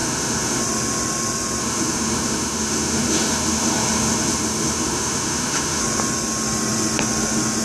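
Electric pottery wheel running with a steady hum while clay is centered on it. One sharp click comes near the end.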